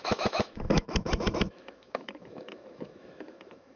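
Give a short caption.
Footsteps and gear rustling on grass and leaf litter.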